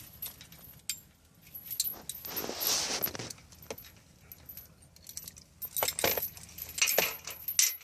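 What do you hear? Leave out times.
Steel chain links and a snap hook jingling and clinking as the chain is handled and hooked onto a metal gate frame, in irregular bursts.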